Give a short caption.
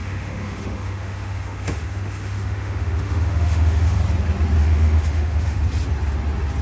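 Large knife cutting tuna on a wooden chopping block, with a few sharp knocks of the blade on the block scattered through.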